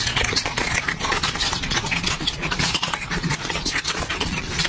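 Many cats crunching dry kibble at once, a dense, steady crackle of chewing with no break.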